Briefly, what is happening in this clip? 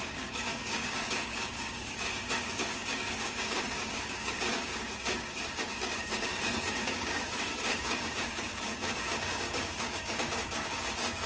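Table saw blade cutting into a spinning teak post in a table-saw lathe jig, the post turned by a cordless drill: a steady, continuous cutting noise with the saw and drill running.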